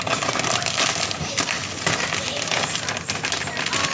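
A packet of crispy-fry breading mix crinkling and crackling in irregular small bursts as it is handled and emptied.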